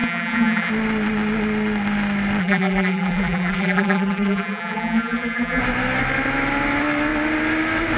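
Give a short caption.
Lotus 91 Formula One car's Cosworth DFV V8 at racing speed, close up on the car itself.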